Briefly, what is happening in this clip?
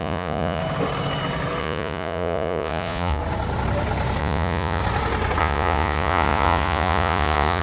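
Diesel engines of a tractor and a JCB backhoe loader running, the engine sound changing abruptly several times.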